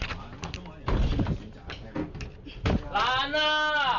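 Several heavy thumps and bangs against a minibus door, then a woman's long shouted cry in the last second, rising and falling in pitch.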